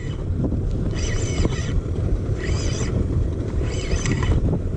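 Steady low rumble on a moving fishing boat, from wind and the running boat motor, with short high-pitched whirring bursts repeating about every second and a quarter as a spinning reel is cranked.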